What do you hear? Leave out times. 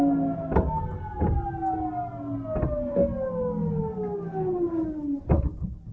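Nankai 1000 series GTO-thyristor VVVF inverter whine falling steadily in pitch as the train brakes, with wheels knocking over rail joints.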